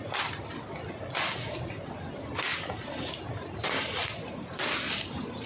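A long-handled hooked bush knife slashing through tall grass and weeds: about seven sharp swishing cuts, roughly one a second.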